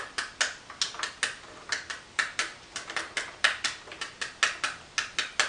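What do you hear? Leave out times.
Wooden pestle tapping the rind of a half pomegranate held cut side down, knocking the seeds loose into a bowl.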